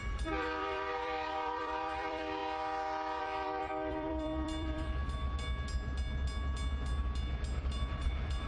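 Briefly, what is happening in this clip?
Diesel freight locomotives (EMD GP38-2 and GP9RM) approaching.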